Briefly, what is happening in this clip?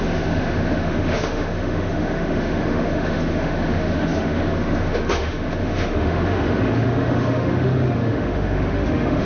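Volvo B9TL double-decker bus heard from inside.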